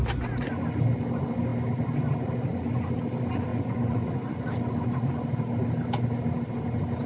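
A steady low hum from something running in the room, unchanging throughout, with a faint click about six seconds in.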